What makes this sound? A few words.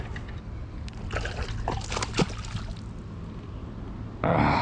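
fish splash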